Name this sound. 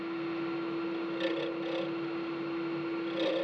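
wood lathe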